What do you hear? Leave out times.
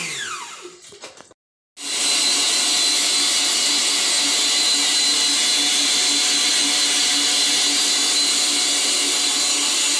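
Electric stand mixer motor whining steadily as it beats margarine and sugar.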